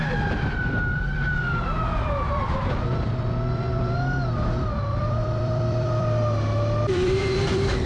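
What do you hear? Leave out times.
Drift car's engine heard from inside the cabin, held at high revs.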